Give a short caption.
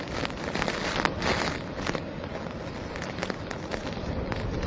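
Cyclone wind and heavy rain, wind buffeting the microphone with a steady low rumble and crackling gusts.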